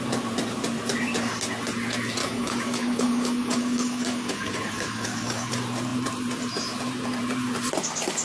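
Sharpened wooden digging sticks striking and prying into packed dirt: an irregular run of short dull knocks and scrapes, several a second. A thin steady high whine sits behind them and stops near the end.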